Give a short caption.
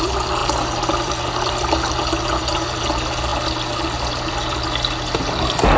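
Refrigerator door water dispenser: a few clicks as it is switched on.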